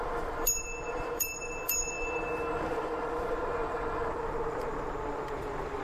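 A fat-tire e-bike rolls along, making a steady hum that slowly falls in pitch. Over it, a bicycle bell dings three times in quick succession about half a second in, and twice more near the end.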